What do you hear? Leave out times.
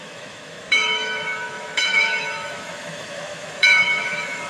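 Steam locomotive bell ringing from a swinging clapper.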